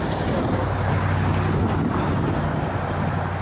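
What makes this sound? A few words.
car engine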